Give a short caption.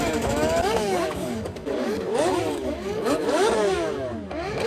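Several motorcycle engines revving over one another, their pitch climbing and dropping again and again, with one steady engine note held underneath.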